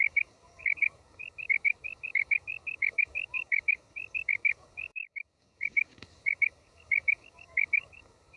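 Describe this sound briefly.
Female common quail calling.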